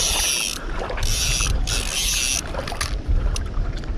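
Spinning fishing reel buzzing in three short bursts of under a second each, with a single click about three seconds in, while a hooked carp is fought toward the bank.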